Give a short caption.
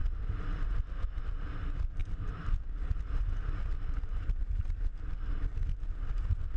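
Wind noise on the microphone of a mountain bike's action camera as the bike rolls fast down a dirt trail, with a steady low rumble and many small rattles and knocks from the bike over the ground.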